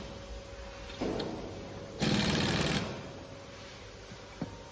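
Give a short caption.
Handheld impact driver running down bolts on a spring hydrant's cast valve body: two bursts of fast rattling.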